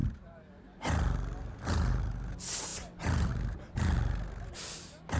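Beatboxing into a microphone through a PA: a rhythm of low kick-like thumps and breathy hissed snare sounds, roughly one hit every three quarters of a second, laying down a beat.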